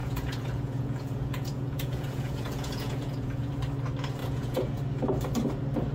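Popped popcorn tipped from a clear plastic lid into a red popping bowl, faint light ticks of the pieces falling and scattering on the counter. About four and a half seconds in, a few sharper clicks as the clear lid is fitted onto the bowl, over a steady low hum.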